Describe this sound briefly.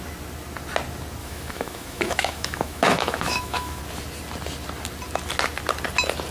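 Cooked lobster shell being cracked and pulled apart by hand: irregular crunches, snaps and crackles of breaking shell.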